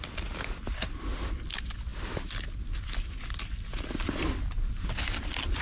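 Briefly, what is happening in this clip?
Papery bark being peeled and torn off a rotting birch branch by a gloved hand.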